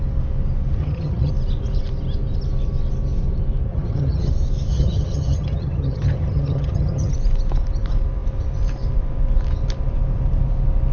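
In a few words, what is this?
swallow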